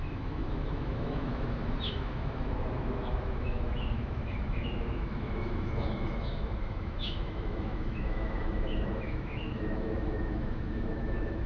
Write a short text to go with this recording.
Dog sounds, Traffic sound, sound of the birds, The plane flew through